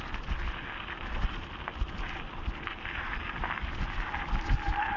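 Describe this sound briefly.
Mountain bike rolling fast downhill on a rough dirt track, the tyres crunching over gravel and the bike rattling and bumping.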